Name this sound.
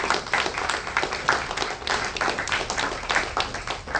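applause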